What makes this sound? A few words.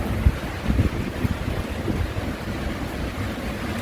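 rain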